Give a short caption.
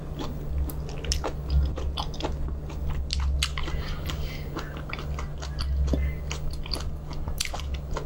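Shell of a marinated whole shrimp being peeled by hand close to the microphone: many small, irregular crackles and snaps of shell breaking away from the flesh. A steady low hum runs underneath.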